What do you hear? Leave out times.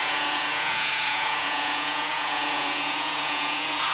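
Electric car polisher with a small pad running steadily, buffing cutting compound into the clear coat.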